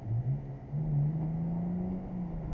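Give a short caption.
BMW 330's straight-six engine heard from inside the cabin, revving up and falling back again and again while drifting.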